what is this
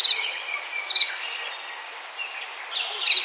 At 04 am with mkh20 on parabola and 2xmkh60 ortf, rana perezi, luscinia megarhincos and crickets.